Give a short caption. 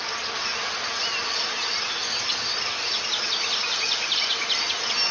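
Graphite pencil scratching on drawing paper in quick runs of short shading strokes, over a steady, high-pitched, finely pulsing whine.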